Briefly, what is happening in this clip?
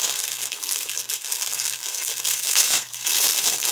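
Packaging crinkling and rustling as it is handled and opened.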